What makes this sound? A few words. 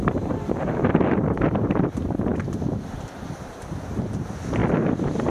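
wind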